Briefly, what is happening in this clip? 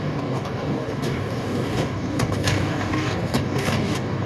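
Cash machine working through a withdrawal: a couple of sharp clicks.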